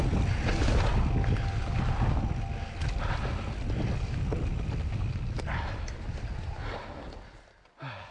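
Wind buffeting the microphone over the rattle and knocks of a mountain bike riding a rough trail, fading away as the ride slows to a stop near the end, followed by one short sound.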